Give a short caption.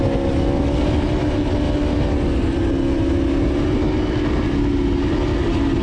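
Sport motorcycle engine running steadily at road speed.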